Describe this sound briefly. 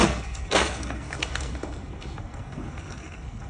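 Hand trigger spray bottle squirting a fine mist of slip solution onto paint protection film.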